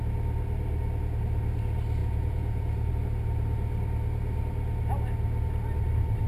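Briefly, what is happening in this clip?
Naturally aspirated Subaru flat-four engine idling steadily, heard from inside the cabin.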